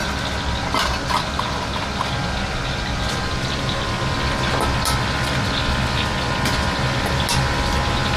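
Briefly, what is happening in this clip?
Oil heating in a wok on a commercial gas range, sizzling steadily over a low rumble, with scattered sharp clicks from metal bowls and utensils being handled.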